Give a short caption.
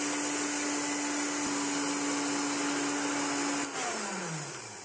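Electric countertop blender grinding shallots and garlic. Several clicks and knocks as the jar is loaded and set on the base.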